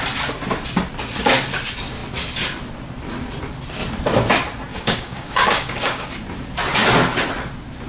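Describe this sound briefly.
Upper Deck Ice hockey card packs and their cardboard box being handled and opened.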